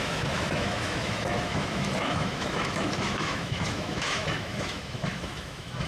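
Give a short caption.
Railway coaches rolling over rail joints and pointwork, a clickety-clack of wheel clicks over a running rumble, fading as the train draws away.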